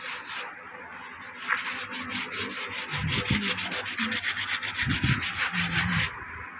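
Wet sanding by hand on a car's painted front bumper: a sanding pad rubbed back and forth in quick, evenly spaced strokes, stopping a little after six seconds in. A few dull thumps come in the middle.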